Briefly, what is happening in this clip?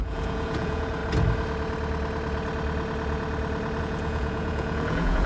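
Skid steer engine running steadily, heard from inside the enclosed cab.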